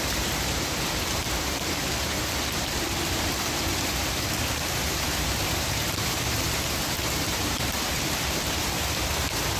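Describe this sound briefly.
Steady rain falling on the leaves of a deciduous forest canopy, an even patter with a few sharper single drop ticks, over a low steady rumble.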